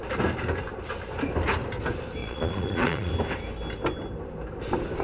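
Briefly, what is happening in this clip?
Garbage truck's engine running close by.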